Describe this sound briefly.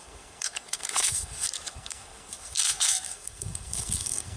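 Handling noise from a pistol and condom wrappers: scattered sharp clicks and crinkles.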